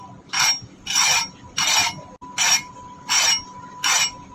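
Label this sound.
hand file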